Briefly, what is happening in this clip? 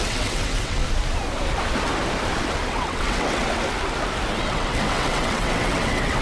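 Sea surf washing onto a beach in slow swells.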